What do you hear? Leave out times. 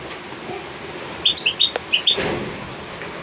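Four-to-five-day-old songbird nestlings begging in the nest.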